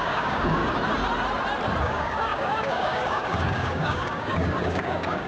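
Crowd of many voices chattering and laughing at once, a steady din echoing in an indoor swimming-pool hall.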